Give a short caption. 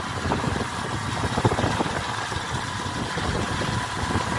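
Motorcycle engine running steadily while riding along a dirt road, with frequent short knocks and rattles through the ride.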